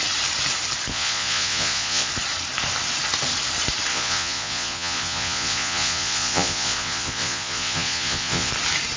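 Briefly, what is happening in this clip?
Thin slices of marinated beef sizzling steadily as they fry in hot oil in a pan, stirred and turned with a spatula. A few light clicks of the spatula against the pan.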